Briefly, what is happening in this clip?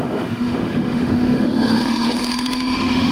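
City bus's diesel engine through a loud, tinny 'cempreng' exhaust as the bus pulls away.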